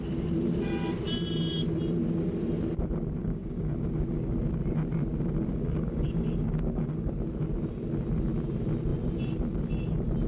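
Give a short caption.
Dense city road traffic.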